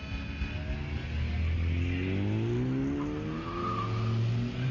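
An Opel car's engine revving hard as it pulls away, its pitch climbing steadily for about three seconds and staying high near the end. A steady high tone cuts off about a second in.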